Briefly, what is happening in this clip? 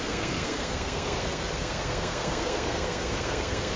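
Steady rushing of a waterfall and a river running over rocks.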